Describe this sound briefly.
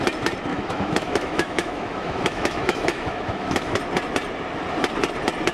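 English Electric Class 40 diesel locomotive approaching and passing under power.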